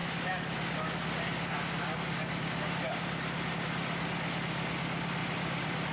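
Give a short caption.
Dune buggy engine running steadily at idle, a constant low hum that the demonstrators say is running on hydrogen gas from a water fuel cell.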